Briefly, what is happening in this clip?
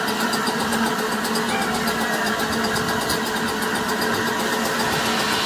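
LNER A3 steam locomotive Flying Scotsman moving slowly at a platform.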